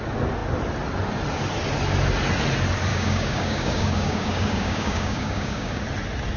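A motor vehicle passing by: a low engine hum and a rushing noise swell to a peak about halfway through, then slowly fade.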